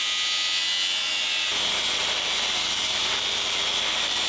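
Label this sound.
angle grinder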